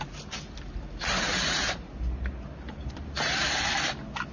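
Cordless drill-driver running in two short bursts about two seconds apart, with light clicks of handling between them, backing out the screws of an electric water pump's terminal-box cover.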